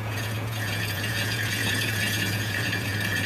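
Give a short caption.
Metal lathe running with a tractor wheel rim plate spinning in its chuck: a quiet, steady low motor hum with an even hiss above it and a few faint clicks.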